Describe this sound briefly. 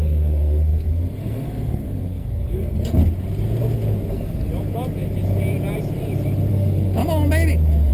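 A 1960 Willys Station Wagon's engine running under load as the wagon climbs a rock ledge, the revs rising and falling several times.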